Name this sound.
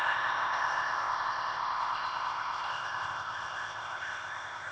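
model train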